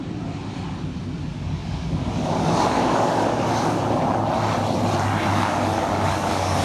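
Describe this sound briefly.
ATR 42-600 twin turboprop engines and propellers on the landing roll.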